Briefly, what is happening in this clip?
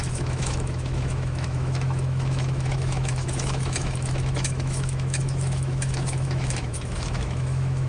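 Cab interior of a Chevrolet S-10 Blazer driving on a dirt track: a steady low engine hum with frequent light rattles and jangles as the truck bumps along.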